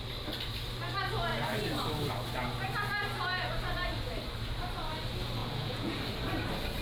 Sanmin Rd., Douliu City - Old market
Walking in the market, Sellers selling sound, Old market